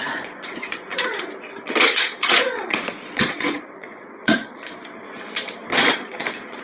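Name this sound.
toy blaster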